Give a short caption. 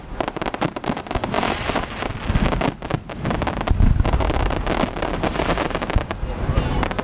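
Professional fireworks display: a dense, continuous barrage of aerial shell bursts and crackling.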